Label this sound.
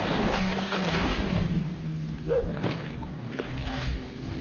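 wading water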